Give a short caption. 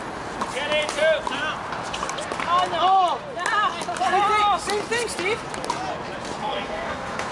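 Indistinct talk and chatter of several people, with a few light knocks mixed in.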